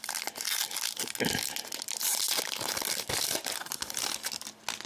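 Foil wrapper of a hockey trading-card pack crinkling and tearing as it is ripped open and handled: a dense run of sharp crackles, thickest in the middle and thinning out near the end.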